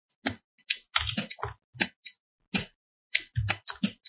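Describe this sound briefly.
Irregular clicking and tapping of a computer keyboard and pointing device, dozens of short clicks at an uneven pace, some duller and lower than others.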